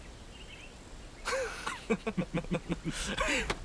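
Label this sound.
laughter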